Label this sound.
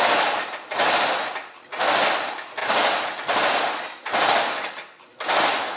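power hammer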